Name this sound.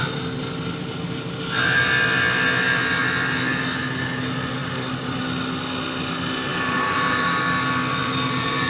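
lens edger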